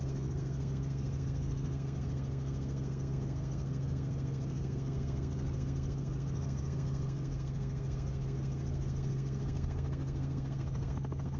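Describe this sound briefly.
Robinson R44 helicopter in flight, heard from inside the cabin: steady engine and rotor noise with a strong constant low hum.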